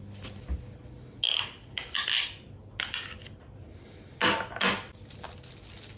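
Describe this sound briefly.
Kitchen handling sounds: foil and baking paper rustling on a wooden board, toasted bagel halves set down, and a table knife clinking and scraping as it spreads cream cheese.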